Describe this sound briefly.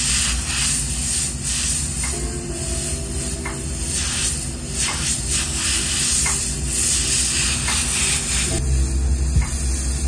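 Airbrush hissing as it sprays paint, the air swelling and fading as the trigger is worked on and off, with a low steady hum underneath.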